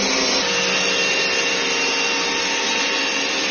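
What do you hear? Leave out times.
Xiaomi Mi Robot robot vacuum running with a steady whirring hiss.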